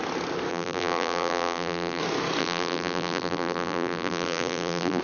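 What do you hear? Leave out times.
Cars passing on the road, several swelling up and fading one after another, over a steady rush of wind and movement noise from riding a bicycle alongside the traffic.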